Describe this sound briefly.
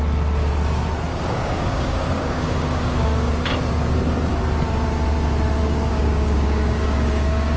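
Caterpillar E200B hydraulic excavator working: its diesel engine runs steadily with a low hum, and the hydraulics whine at several pitches that shift as it digs and swings.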